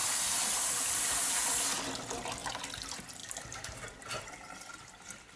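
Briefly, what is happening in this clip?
Kitchen tap running into a stainless steel dish in the sink, filling it with water.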